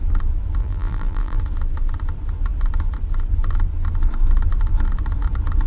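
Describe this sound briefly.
Suzuki Jimny driving on a dirt road: a steady low rumble of engine and tyres with constant rapid clicking and rattling.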